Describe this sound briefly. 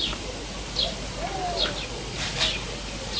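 Steady high hiss of water spraying from the wand of a homemade compressor-driven pesticide sprayer, under about 3 bar of pressure.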